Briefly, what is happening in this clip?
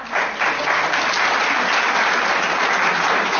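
Audience applauding.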